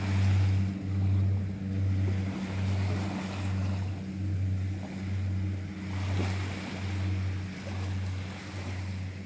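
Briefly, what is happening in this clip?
Twin-engine turboprop floatplane (de Havilland Canada DHC-6 Twin Otter) climbing away just after takeoff from the water.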